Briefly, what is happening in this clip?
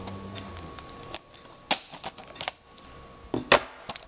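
Plastic DVD keep cases being handled and opened on a table: a run of irregular clicks, taps and knocks.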